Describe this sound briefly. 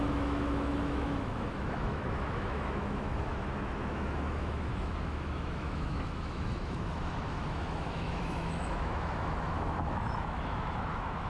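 Road traffic close by: a steady rumble.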